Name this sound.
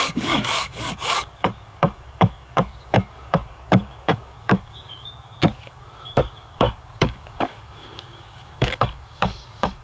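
axe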